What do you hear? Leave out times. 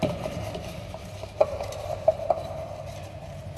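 A hand rummaging for a folded paper slip inside a lidded mug, with several sharp clinks and knocks against the mug.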